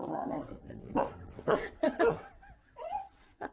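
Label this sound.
dog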